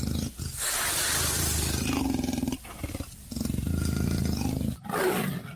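Leopard growling and roaring: a run of about five rough, rasping calls, the longest lasting about two seconds.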